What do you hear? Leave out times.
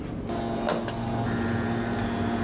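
A few light clicks and a sharper knock.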